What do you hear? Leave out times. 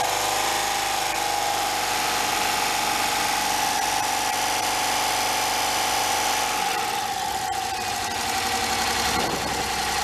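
Rover SD1's 3.5-litre Rover V8 idling with a rocker cover off, its valvegear exposed.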